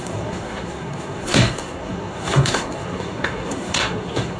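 Handling noise from inflated long latex modelling balloons: about four short taps and rubs, the loudest about one and a half seconds in.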